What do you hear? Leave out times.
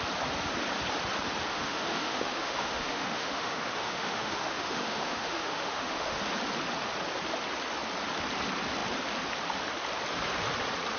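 River water rushing over shallow gravel riffles.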